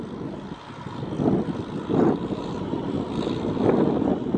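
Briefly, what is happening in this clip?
Tractor's diesel engine running under load as it drives its front blade through deep mud, the sound swelling and easing in irregular surges.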